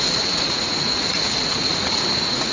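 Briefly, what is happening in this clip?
Meat sizzling on a grill grate over a crackling wood fire, with a few sharp pops and clicks. A steady high chirring of night insects runs underneath.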